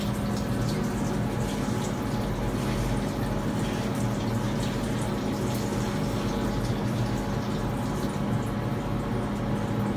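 A CNC milling machine standing by with its pumps humming steadily, while coolant trickles and drips inside the machine's enclosure onto a freshly machined aluminium part.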